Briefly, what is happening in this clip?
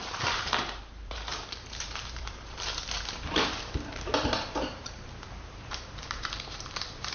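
Packaging crinkling and rustling in irregular bursts as a padded mailer envelope and a small paper or plastic packet are handled and opened by hand, with a few light clicks of small hard items put down on a tabletop.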